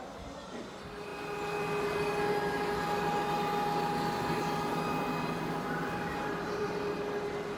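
Train sound played over a model railway layout's sound system: a steady pitched drone with several overtones that grows louder about a second in and then holds.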